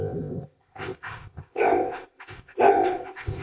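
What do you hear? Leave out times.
Dogs in a shelter kennel barking repeatedly.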